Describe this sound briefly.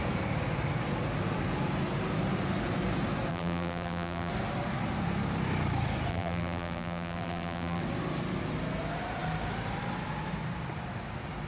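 Go-kart engines running as several karts lap an indoor track, the engine note rising and falling as they go round.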